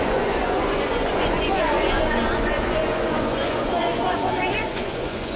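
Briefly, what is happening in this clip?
New York City subway train running in the station: a steady rumble.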